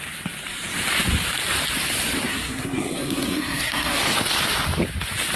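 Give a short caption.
Wind noise on the microphone of a skier's phone during a fast downhill run, mixed with skis scraping over chopped-up snow.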